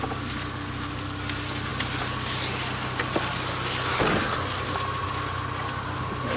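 Parked car's engine idling with a steady low hum, and one loud car-door thump a little past three and a half seconds in.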